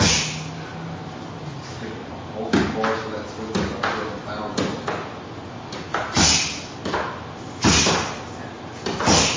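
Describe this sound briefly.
Punches repeatedly smacking a handheld makiwara board, a sandbag on the mat and a focus pad.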